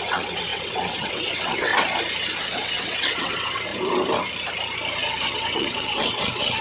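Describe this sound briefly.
Powertrac 434 DS Plus tractor's diesel engine running steadily while its hydraulic tipping trailer tips up and dumps a load of earth.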